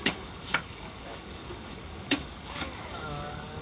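Machete chopping into a green coconut: three sharp strikes, the last about two seconds in, with faint voices in the background.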